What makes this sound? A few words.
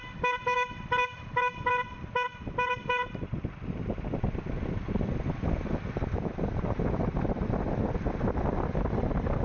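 vehicle horn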